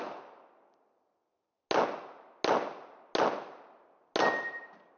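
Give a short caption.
Pistol shots fired through a USPSA course of fire.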